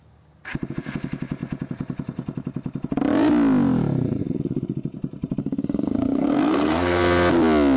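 Bajaj Pulsar NS200's single-cylinder engine through a loud full-system aftermarket exhaust, idling with a pulsing beat from under a second in. It is revved twice: a short blip about three seconds in, and a longer rev held high near the end before dropping back.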